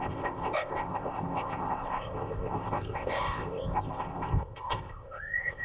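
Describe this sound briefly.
Chickens.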